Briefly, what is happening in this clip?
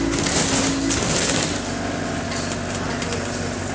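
Euro 5 Alexander Dennis Enviro200 bus's diesel engine and Allison automatic gearbox heard from inside the saloon, a steady drone running at high idle revs.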